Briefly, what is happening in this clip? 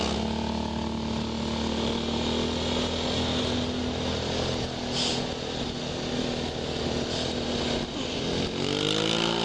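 ATV engine running under way, its pitch rising and falling with the throttle.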